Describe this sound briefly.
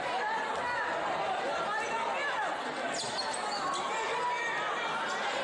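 A basketball being dribbled on a hardwood gym floor during a game, against steady crowd chatter and shouting from the bleachers, echoing in the gymnasium.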